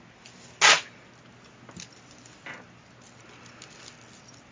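Metal costume-jewelry chains and beads clinking and jangling as they are handled, with one louder, brief jangle about a second in and a few light clicks after.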